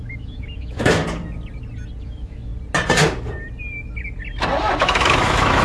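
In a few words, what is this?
toy motor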